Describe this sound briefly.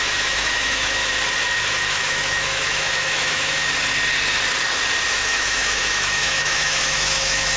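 Diesel train engines idling, a steady drone under an even hiss.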